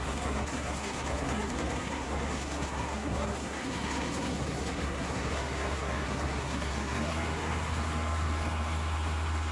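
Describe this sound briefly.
Allis-Chalmers tractor engine running steadily while it drives a manure spreader through the PTO as a test after a repair.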